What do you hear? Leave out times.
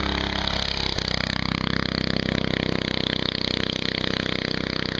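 Small single-cylinder four-stroke minibike engines, a 6.5 hp Greyhound and a 6 hp Tecumseh, running hard at high speed.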